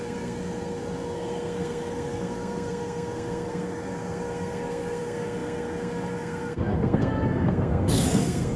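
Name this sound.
ship horn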